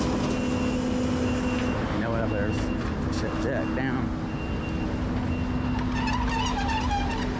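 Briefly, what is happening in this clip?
Rollback tow truck running with its hydraulic winch engaged, a steady hum, while it winches a trailer up the tilted steel bed.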